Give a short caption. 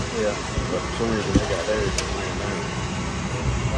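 Low engine rumble with faint voices.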